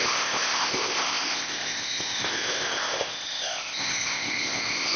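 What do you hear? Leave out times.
Cordless drill turning a spiral paddle mixer through wet concrete in a plastic bucket. The motor whines in long runs, its pitch rising and shifting with the trigger and cutting out briefly several times.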